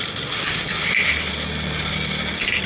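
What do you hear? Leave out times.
Cat batting at a hard plastic ball-track toy: irregular clicks, taps and short scrapes of paw on plastic as the ball inside is knocked about.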